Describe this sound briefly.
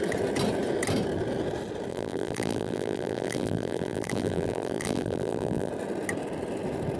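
Brazing torch flame running steadily as it heats the copper refrigerant pipe joints to unsolder an old air-conditioner compressor.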